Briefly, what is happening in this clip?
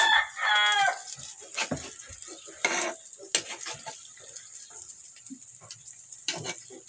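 A spatula scrapes and knocks in a frying pan of corned beef and egg cooking over a wood fire, over a steady sizzle.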